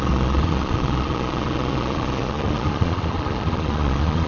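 Royal Enfield Classic 350's single-cylinder engine running steadily as the motorcycle cruises, mixed with wind noise on the microphone.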